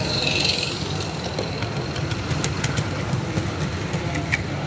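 Small live-steam garden-scale model locomotive running on the track, its steam exhaust going continuously, with a few sharp clicks in the last couple of seconds.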